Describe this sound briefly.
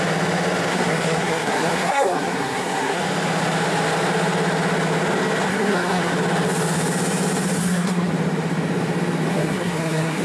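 A long passenger train rolling past at close range, its coaches' wheels clattering over the rails in a steady rumble.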